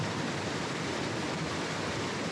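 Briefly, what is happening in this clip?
Small mountain stream spilling over rocks in a little cascade into a pool: a steady rush of running water.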